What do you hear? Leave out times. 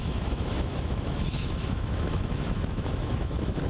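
Steady rush of wind on the microphone of a motorcycle at motorway speed, with the drone of a Yamaha FJR1300AE's inline-four engine beneath it.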